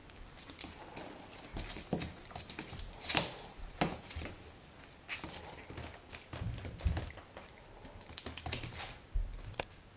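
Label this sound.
dog paws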